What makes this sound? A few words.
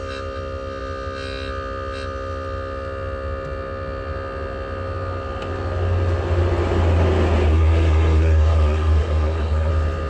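hum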